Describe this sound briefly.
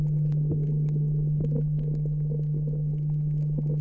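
Underwater recording noise: a steady low hum with faint, scattered clicks and crackles throughout.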